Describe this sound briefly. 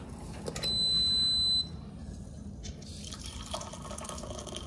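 Hurom glass electric kettle heating water toward the boil, a steady rumbling hiss.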